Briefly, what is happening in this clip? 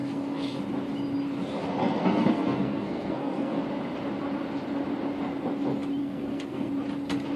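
Interior of a Thameslink electric train running along the line: a steady hum over the rushing wheel-and-rail noise, with scattered clicks from the track.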